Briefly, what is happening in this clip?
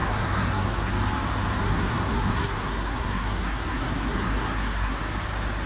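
Truck-mounted vacuum road sweeper at work, its diesel engine and suction system running steadily with a low hum.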